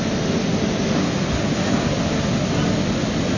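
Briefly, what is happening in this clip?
Steady, loud rush of whitewater pouring over a creek's falls.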